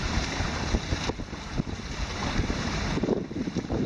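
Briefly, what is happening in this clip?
Heavy wind buffeting on the microphone over water rushing and splashing along the hulls of a Hobie Mirage Tandem Island sailing trimaran moving fast under sail.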